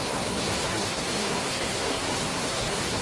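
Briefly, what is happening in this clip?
Water falling from a stone wall into a pool, a steady, even rush of splashing water.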